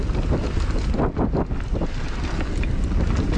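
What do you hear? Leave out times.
Mountain bike riding fast down a hard-packed dirt trail. Wind buffets the microphone over the steady rumble of the tyres, with frequent short knocks and rattles from the bike over bumps.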